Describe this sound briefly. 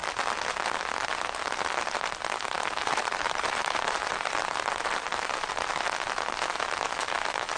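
Rain pattering steadily and densely on an umbrella.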